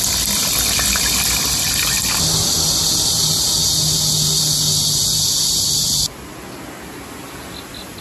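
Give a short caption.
Water poured in a steady stream into a plastic container of cut young radish greens and napa cabbage, filling it as the liquid for kimchi.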